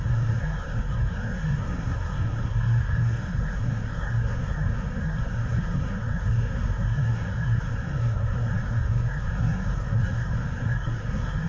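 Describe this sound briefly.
Single-engine turbine helicopter running on the ground with its rotor turning at idle: a steady low hum under a constant turbine whine.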